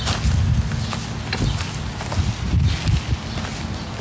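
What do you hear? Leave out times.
Footsteps and phone-handling noise on a handheld phone's microphone while walking.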